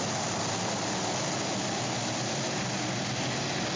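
Engines of a pack of IMCA modified dirt-track race cars running on the track, a loud, steady drone of several V8s at once.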